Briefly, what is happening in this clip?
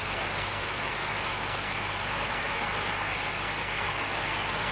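Vertical band sawmill running steadily, its blade ripping lengthwise through a large mahogany log to cut off a board.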